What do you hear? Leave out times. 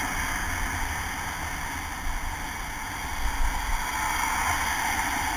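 Wind noise rushing over a helmet-mounted camera on a moving bicycle, mixed with the hum of passing street traffic.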